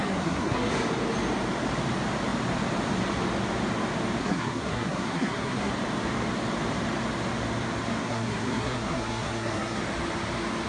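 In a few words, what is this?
subway train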